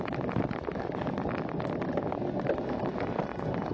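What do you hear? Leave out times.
Wind rushing over the microphone of a camera on a cyclocross bike riding a bumpy grass and dirt course, with frequent small knocks and rattles from the bike over the bumps.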